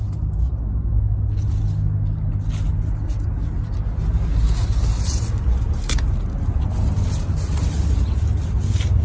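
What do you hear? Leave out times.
Salad greens being picked by hand: short crisp snaps and leaf rustles scattered through, over a steady low rumble.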